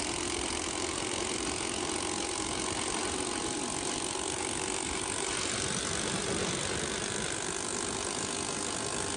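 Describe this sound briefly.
Coleman CT200U minibike's 196cc single-cylinder engine, fitted with a 30 mm PWK carburetor jetted 125/41 and a pod air filter, running steadily under way, mixed with wind and road noise.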